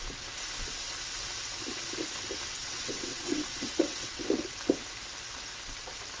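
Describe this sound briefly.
Flour-coated chicken pieces shallow-frying in hot oil in a pan: a steady sizzle with scattered pops and crackles.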